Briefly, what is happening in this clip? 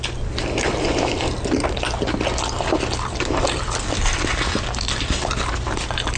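Close-miked chewing of a sushi burrito (rice, nori, raw fish and lettuce), with wet mouth sounds and scattered sharp clicks throughout.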